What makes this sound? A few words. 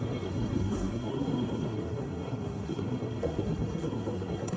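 train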